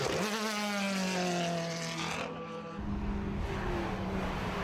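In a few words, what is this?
sports car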